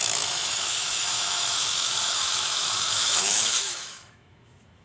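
Cordless drill running at full speed with its bit cutting into a hand-held piece of wood. It runs steadily for about four seconds, then winds down with a falling whine and stops.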